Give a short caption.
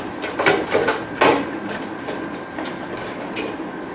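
Handling noise of a Shimano Dialuna spinning rod being pulled from its plastic wrapping and sleeve: rustling with scattered sharp knocks and clicks.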